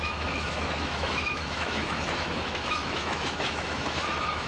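Freight train rolling past: empty bulkhead flatcars clattering steadily over the rails, under the low steady drone of an EMD SD40-2 diesel locomotive.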